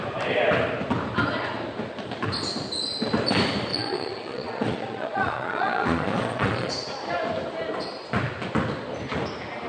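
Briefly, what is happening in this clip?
A basketball bouncing on a hardwood gym floor, with players' and spectators' voices calling out, echoing in a large gym hall.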